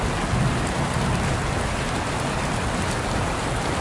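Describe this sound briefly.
Steady rain falling, with scattered single drops ticking.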